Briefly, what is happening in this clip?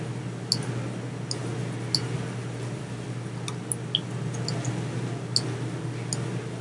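Computer mouse button clicking a dozen or so times at irregular intervals as layers are clicked and dragged in editing software, over a faint, steady low hum.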